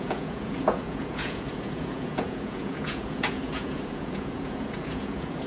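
About half a dozen faint, irregular taps and clicks of chopsticks against a paper instant-noodle cup as the noodles are stirred.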